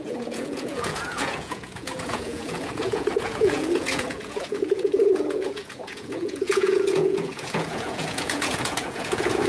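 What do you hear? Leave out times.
A flock of domestic fancy pigeons cooing continuously, many overlapping coos rising and falling.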